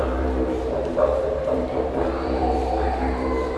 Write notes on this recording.
Didgeridoo player in pedestrian underpass